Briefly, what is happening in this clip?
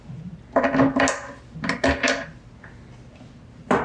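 Small metal telephone parts and a small wrench handled against a wooden case: irregular clicks, clinks and light knocks, some with a short metallic ring, as the ringer coil assembly is fitted back in.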